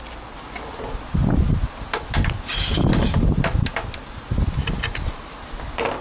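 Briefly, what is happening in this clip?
Clicks, knocks and handling noise as the sawn-off top section of a transformer's laminated steel core is lifted off and handled over a wooden workbench.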